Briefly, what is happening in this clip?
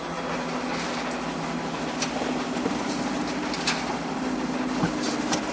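Small propeller aircraft's piston engine running steadily on the ground, heard from inside the cockpit, with a wavering low hum.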